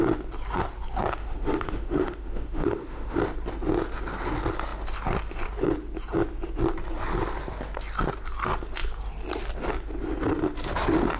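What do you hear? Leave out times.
Crunching and chewing of crumbly frozen ice, close to the microphone.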